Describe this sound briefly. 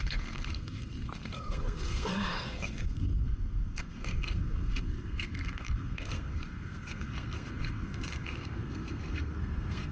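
Soil being dug and scraped with a serrated hand digger: many short scrapes, crunches and clicks. A handheld pinpointer beeps as it is brought to the hole.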